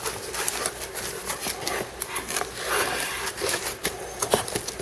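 Hands handling and opening a cardboard shipping box: scattered rubs, scrapes and light taps on the cardboard.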